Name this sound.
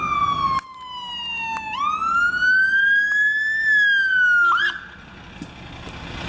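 siren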